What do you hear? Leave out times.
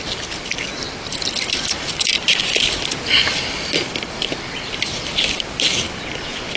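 Irregular small splashes, drips and sharp clicks from handling a freshly caught largemouth bass and gear at the water's surface.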